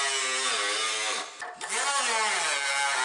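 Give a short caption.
Small handheld cut-off tool with a thin abrasive disc cutting through automotive sheet-steel body panel, its pitch sagging and recovering as the disc bites and eases off.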